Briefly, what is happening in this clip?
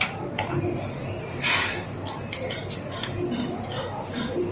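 Utensil clicking and tapping against a small glass bowl as curd is spooned out over the chaat.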